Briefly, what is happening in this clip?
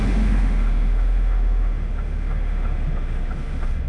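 Scania S500 truck's V8 diesel pulling slowly on a wet clay road.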